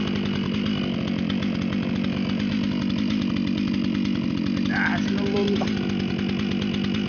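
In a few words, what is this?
chainsaw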